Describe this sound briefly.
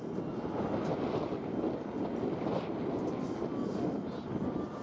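Steady wind noise on the microphone: a dense rush with no clear pitch and no voices.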